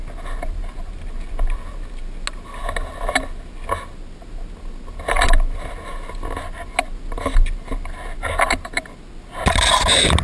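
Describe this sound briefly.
Scrambling up a rocky slope: irregular scrapes, scuffs and knocks of boots and hands on rock, with rustling of clothing and gear close to the camera.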